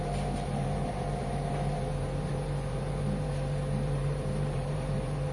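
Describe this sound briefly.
Indesit front-loading washing machine in its wash cycle, the drum turning the laundry with a steady motor hum.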